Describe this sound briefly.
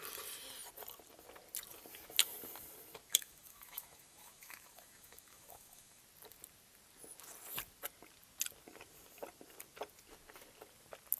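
Close-miked biting and chewing of crunchy fried chicken wings coated in sauce: repeated sharp crunches scattered between stretches of chewing.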